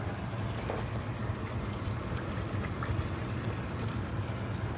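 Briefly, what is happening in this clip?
Tomato sauce sizzling and bubbling in a hot frying pan around browned meatballs, over a steady hum.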